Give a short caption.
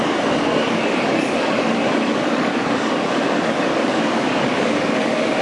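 Interior of an R160A subway car running on elevated track into a station: a steady rumble of wheels on rail.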